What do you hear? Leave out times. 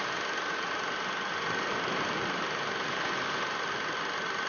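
A small machine running steadily, with a steady high whine over a noisy mechanical rattle.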